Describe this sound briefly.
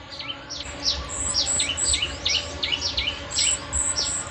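Morning birdsong: a dense, unbroken run of quick high falling chirps.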